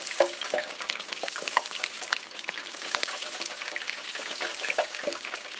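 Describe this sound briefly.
Potato sticks frying in a deep fryer's oil at 375 °F.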